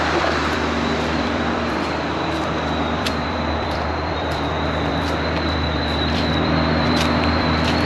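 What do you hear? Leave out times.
Road traffic on the highway.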